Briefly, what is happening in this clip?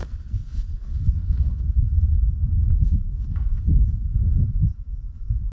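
Wind buffeting the microphone, a heavy uneven rumble.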